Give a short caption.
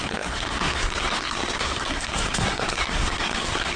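Steady rain falling, with many close, sharp drop hits throughout.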